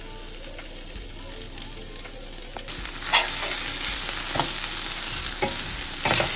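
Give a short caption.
Food frying in oil and butter in a pan, sizzling steadily while a utensil stirs and taps against the pan.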